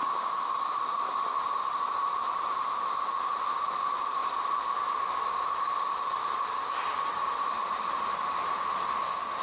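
Chorus of many cicadas: a steady, unbroken high-pitched drone with a hissing layer above it.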